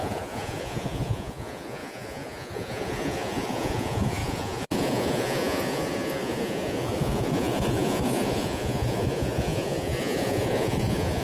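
Wind buffeting the microphone over small waves washing onto a sandy beach, a steady low rush. The sound cuts out for an instant about four and a half seconds in.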